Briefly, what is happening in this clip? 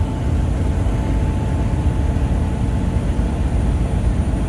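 Steady low road rumble inside the cab of a vehicle cruising at highway speed.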